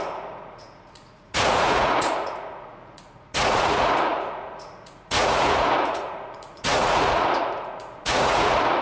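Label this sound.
pistol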